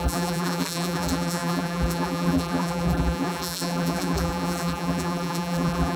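A few light clicks and taps from fingers handling a small LED board against paper, the sharpest about half a second in and two more near the middle, over steady low room noise.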